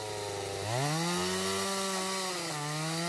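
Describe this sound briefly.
Chainsaw cutting a felled jackfruit trunk into rounds.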